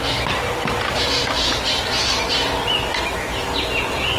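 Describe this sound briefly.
A wooden club knocking green stakes into the forest floor.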